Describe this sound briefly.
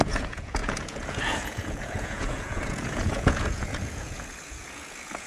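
Haibike AllMtn 3.5 e-mountain bike riding over a rough, rooty and rocky trail: tyres rolling, with repeated knocks and rattles of the bike over roots and stones.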